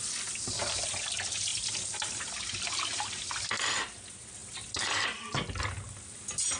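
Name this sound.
kitchen tap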